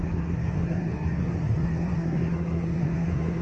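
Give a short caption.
Car ferry's diesel engines running steadily under way: a deep, even drone with a fast low throb, over a broad rush of wind and water.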